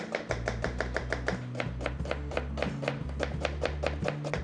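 Kitchen knife finely chopping a red onion on a plastic cutting board: rapid, even knife strokes, about five or six a second.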